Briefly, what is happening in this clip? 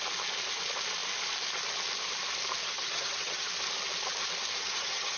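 A steady jet of water splashing into a shallow plastic kiddie pool, giving an even hiss, with a raccoon splashing and paddling in the water.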